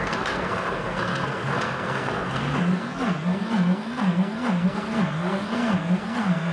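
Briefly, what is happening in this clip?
Optimum 9200 high-speed blender starting abruptly and running hard on a thick, sticky mix of dried apricots and desiccated coconut while the tamper pushes it into the blades.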